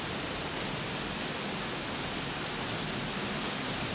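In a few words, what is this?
rain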